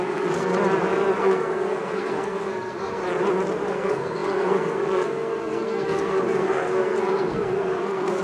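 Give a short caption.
Many bees buzzing at a large hive: a dense, continuous drone of overlapping wingbeat pitches that waver as individual bees fly close past.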